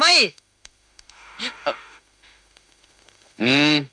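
A man's voice shouting short, loud, drawn-out calls: one just after the start, a fainter pair in the middle, and a loud one near the end.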